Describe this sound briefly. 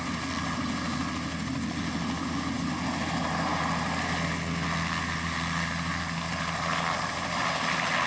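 Bell 206B-3 JetRanger III helicopter running on the ground with its rotor turning, a steady turbine-and-rotor sound from its Allison 250 turboshaft.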